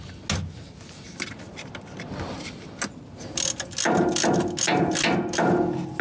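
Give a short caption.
A few sharp metallic clicks.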